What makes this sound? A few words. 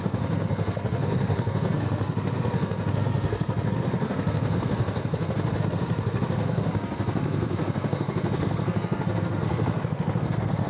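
small engine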